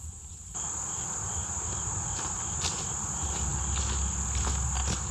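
Steady high-pitched drone of a late-summer insect chorus, starting about half a second in, with a few soft footsteps on a leaf-littered trail.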